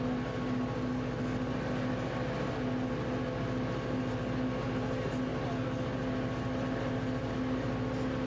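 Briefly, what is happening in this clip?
Nohab diesel locomotive's EMD two-stroke engine running steadily under load, heard from inside the cab, with the rumble of the train running over the rails.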